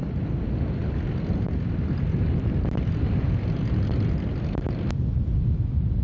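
Wind buffeting the microphone: a heavy, uneven low rumble, with a sharp click about two-thirds of the way through.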